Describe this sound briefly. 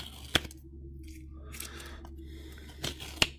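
Clear tape being peeled off a stack of rigid plastic toploader card holders, with rustling and three sharp plastic clicks.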